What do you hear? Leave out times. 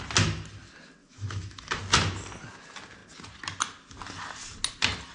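An upholstery extraction tool and its hoses being handled and hooked up. Irregular plastic knocks and clunks come as the vacuum hose and the solution line's brass quick-connect fittings are fitted.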